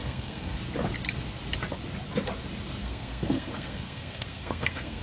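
A small steel spanner clicking and scraping against the bolts on the flange of a yacht autopilot's electric drive motor as they are slowly undone: scattered light clicks at irregular intervals over a steady low hum.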